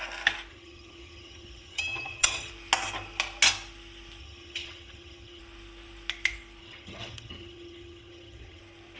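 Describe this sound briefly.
Steel spoons clinking and scraping against metal cookware.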